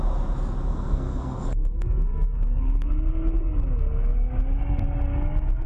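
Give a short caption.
Car engine and tyre noise on a wet road, heard from inside the car.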